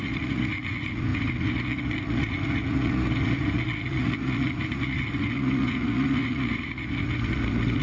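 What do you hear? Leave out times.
Chinook Plus 2 ultralight's engine and propeller running steadily at cruise power in flight.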